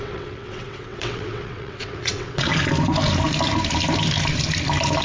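Kitchen faucet turned on about two and a half seconds in, water running and splashing over a peeled chayote held under it and into a stainless steel sink. Before that, a few light clicks as the chayote is peeled with a knife.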